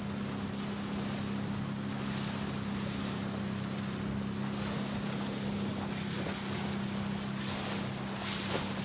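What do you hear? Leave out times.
A boat's engine runs at a steady low hum under the rush of water along the hull, with wind buffeting the microphone in gusts.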